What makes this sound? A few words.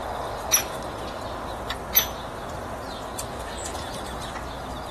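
songbird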